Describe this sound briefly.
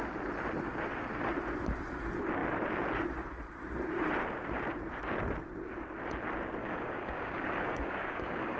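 Wind rushing over the microphone of a camera on a moving bicycle, mixed with road and traffic noise, rising and falling in gusts; a few faint clicks.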